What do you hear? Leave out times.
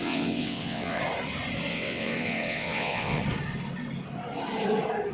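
Road noise of a moving car heard from inside the cabin.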